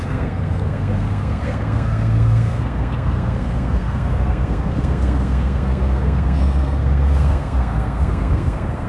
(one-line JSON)
{"title": "Parque Barrio José Joaquín Várgas, Dg, Bogotá, Colombia - José Joaquín Vargas Park on a cloudy day with blizzards, little traffic and birds singing.", "date": "2021-11-18 16:25:00", "description": "Jose Joaquin Vargas Park is located near the lung of Bogota, it is a very large park where you can hear the birds, children playing, people playing sports, playing soccer, tennis, basketball and volleyball, in a meeting point for people with their dogs with few dialogues, is near a street with few cars, motorcycles and is in an area of airplane flights.\nIn addition, people pass by selling their products, such as ice cream, candy and food.", "latitude": "4.67", "longitude": "-74.09", "altitude": "2553", "timezone": "America/Bogota"}